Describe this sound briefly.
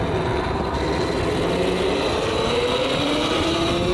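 CAKE electric motocross bike's electric motor whining under acceleration, the whine rising steadily in pitch as the bike picks up speed.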